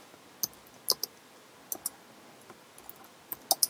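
A few faint computer keyboard keystrokes, single clicks scattered over several seconds with near silence between them.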